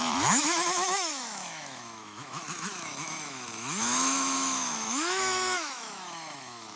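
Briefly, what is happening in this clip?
Stihl two-stroke chainsaw revving up and down in repeated swells.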